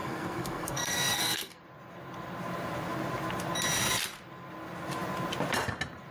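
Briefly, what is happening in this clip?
Metal clinks and taps of engine parts being handled.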